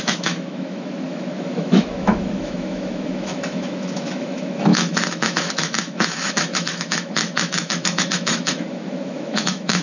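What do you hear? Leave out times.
MIG welder crackling in a series of short bursts as it fills holes in the sheet-steel lower edge of a truck door, each burst a dense sputter of clicks.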